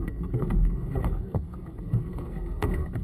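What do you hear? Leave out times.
Gusty wind rumbling on the camera microphone, with choppy water lapping against the hull of a small boat.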